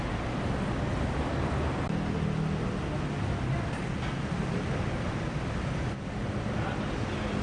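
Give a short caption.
Steady street ambience of road traffic, an even noise with a low hum underneath.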